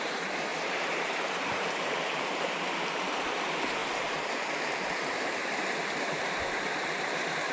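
Small mountain creek running steadily, an even rush of flowing water.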